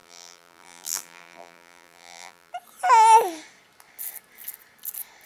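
Baby babbling: a short vocal sound at the start and a louder drawn-out one about three seconds in that falls in pitch as it ends. Then a run of small wet mouth clicks as the baby sucks on its fist.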